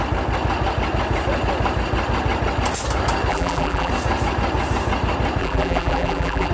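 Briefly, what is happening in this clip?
1936 John Deere D tractor's two-cylinder engine running steadily with an even, fast beat, after more than 25 years without running.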